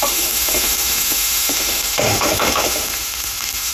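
Sliced onions sizzling in hot oil in a kadhai while a spatula stirs and scrapes them around the pan as they fry toward browning. The sizzling and scraping get louder about halfway through.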